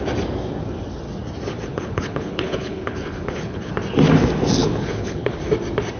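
Chalk writing on a blackboard: a run of short scratches and taps as words are written out.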